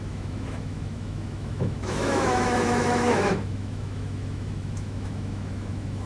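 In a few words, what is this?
cordless drill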